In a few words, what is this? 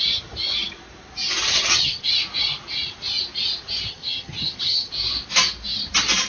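bird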